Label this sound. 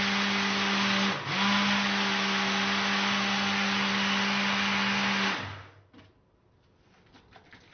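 blender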